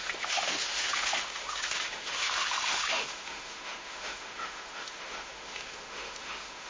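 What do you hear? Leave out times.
Dogs splashing as they wade in a shallow stream over the trickle of running water.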